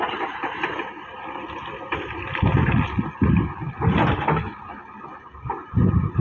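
JCB 3DX backhoe loader's diesel engine running under load as the backhoe bucket pushes and scrapes through rocks and earth, surging louder twice, with a sharp knock a little over four seconds in.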